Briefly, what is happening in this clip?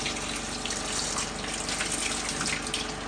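Water from a hose running steadily into the plastic wash tub of a mini twin-tub washing machine, rinsing the tub out.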